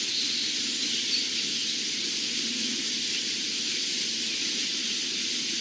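Steady outdoor background hiss with no distinct event, a faint brief sound rising just above it about one and a half seconds in.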